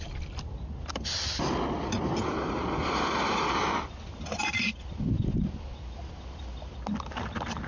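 Backpacking canister stove burning under a titanium pot, a steady rushing hiss that grows louder and then cuts off abruptly, followed by a few sharp metallic clinks of the pot.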